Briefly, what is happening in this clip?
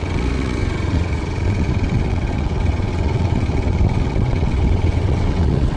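Steady rumble of a small vehicle riding along a rough village road, with wind buffeting the microphone.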